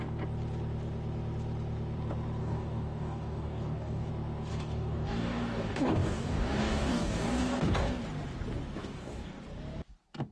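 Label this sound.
car engine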